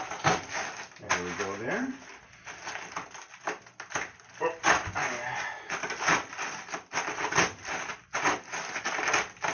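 Blocks of dry instant ramen noodles being crushed by hand inside their sealed plastic packets: an irregular run of crunches with the packet film crinkling.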